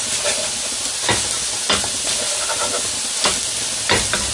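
Kaiserschmarrn pancake pieces sizzling faintly in a frying pan while a plastic slotted spatula cuts and pushes them, knocking against the pan several times.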